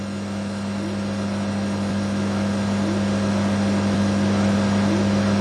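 Steady low electrical hum at two pitches, slowly growing a little louder, with no cutting strokes heard.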